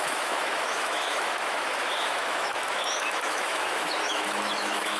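Shallow mountain river rushing over stones, a steady wash of water noise, with short high bird chirps over it.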